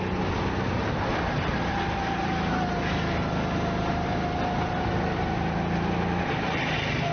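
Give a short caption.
Go-kart engine running continuously, its pitch rising and falling as the revs go up and down with throttle changes.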